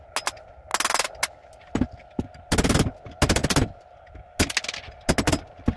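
Repeated hard knocks in quick clusters: strikes on a Torx driver used as a punch to drive a retaining pin out of an airsoft AK-74M's front end. The pin does not move despite the force, and the knocks stop about five and a half seconds in.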